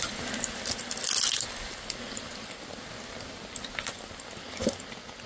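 Mostly near silence, with a brief rustling scrape about a second in and two sharp crackles from a small twig-and-branch wood fire, about a second apart, near the end.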